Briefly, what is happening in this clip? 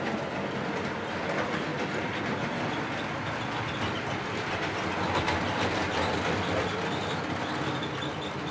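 OO-gauge model trains running round a layout.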